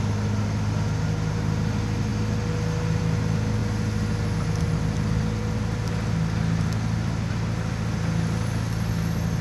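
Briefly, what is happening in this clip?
Diesel engines of heavy road-building machinery, a road roller and an excavator, running with a steady hum.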